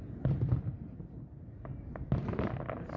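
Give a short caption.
Aerial fireworks shells bursting.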